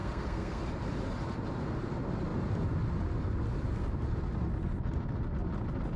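Automatic car wash at work on a car: water jets, foam and spinning brushes spraying and scrubbing over the body and glass, a loud, steady rushing noise.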